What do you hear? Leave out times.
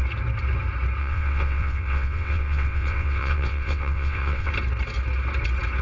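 ATV engine running as the quad rides over rock ledges and dirt, with a heavy low rumble.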